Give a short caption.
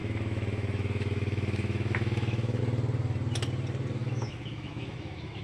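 A motorcycle engine idling with a steady, even pulse.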